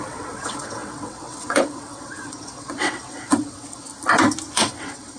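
A few separate metallic clicks and knocks from the Boxford lathe's headstock back gear and engaging lever being handled. The loudest is a short cluster of knocks about four seconds in, followed by a single sharp click.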